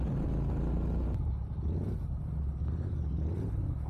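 Royal Enfield Continental GT650's parallel-twin engine running steadily while ridden. Wind noise on the microphone eases about one and a half seconds in.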